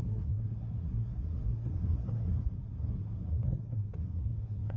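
CFMoto CForce ATV engine running steadily as it rides over a rocky dirt trail, a continuous low rumble with a few brief knocks from the rough ground.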